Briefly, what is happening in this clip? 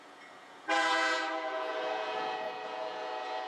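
Diesel locomotive air horn sounding a series of blasts, a chord of several steady tones.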